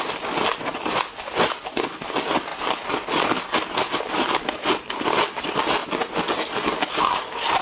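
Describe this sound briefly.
Close-miked crunching and chewing of ice, two eaters' tracks layered together as a dense, irregular crackle.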